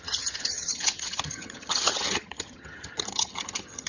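Foil Pokémon booster pack wrapper crinkling in the hands and being torn open: a run of irregular crackles.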